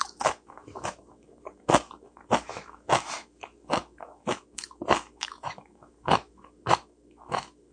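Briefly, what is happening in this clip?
Close-miked eating of sweet potato: biting and chewing with wet mouth clicks and smacks.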